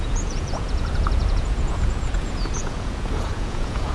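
A small bird calling in short high chirps, with a quick trill of about eight rapid notes about a second in. Under it runs a low rumble that peaks about one and a half seconds in.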